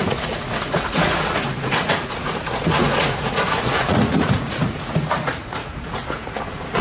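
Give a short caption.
American bully puppies moving about in stacked wire crates, their paws tapping and scratching on the newspaper-lined crate trays: irregular clicks and knocks with paper rustling.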